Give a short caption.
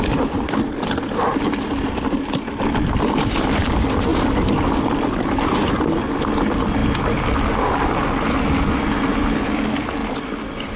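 Mountain bike rolling down a rocky trail: tyres crunching over loose stones while the bike rattles and knocks over the bumps.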